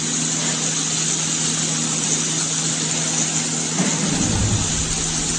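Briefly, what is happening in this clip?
Diced potatoes and broccoli sizzling in a frying pan over a steady low hum.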